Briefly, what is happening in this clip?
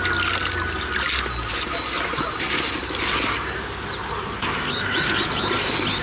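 Small birds chirping and whistling in quick high notes, with a few brief splashes of water as a bucket is dipped into the pond to wet groundbait.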